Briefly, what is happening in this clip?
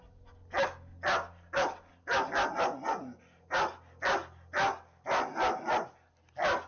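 German Shepherd puppy barking at a long-handled pink cobweb duster lying on the ground.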